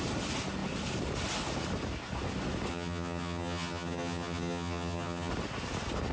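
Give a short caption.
Passenger train running at speed, heard from aboard: a steady rush of wheel-on-rail and wind noise. There are several louder clatters.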